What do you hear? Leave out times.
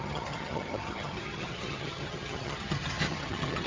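H0-scale model train, a Roco class 35 steam locomotive with coaches, running on its track: a steady rolling hum.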